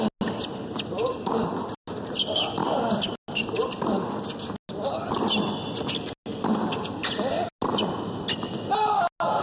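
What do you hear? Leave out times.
Tennis rally: ball strikes and bounces over a murmuring stadium crowd.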